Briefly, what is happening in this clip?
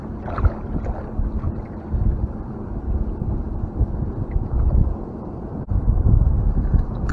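Wind buffeting the microphone in gusts over water lapping against a small boat's hull.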